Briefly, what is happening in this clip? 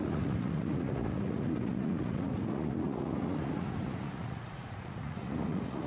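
Wind buffeting the microphone of a camera carried on a moving bicycle, a loud, steady low rumble mixed with tyre-on-asphalt noise.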